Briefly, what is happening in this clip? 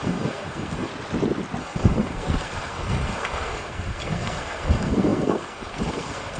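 Wind buffeting the microphone in irregular gusts over choppy water lapping against a concrete seawall.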